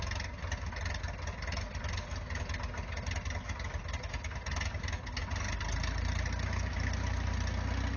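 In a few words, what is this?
airplane engine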